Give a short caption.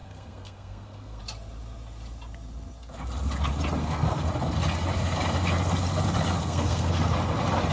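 JCB wheel loader's diesel engine running as it drives and works gravel.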